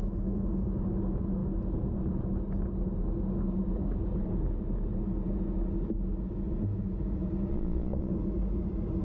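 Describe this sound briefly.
Loud, steady wind rush over the microphone of a camera mounted on a road bike riding at speed, with a constant low hum underneath.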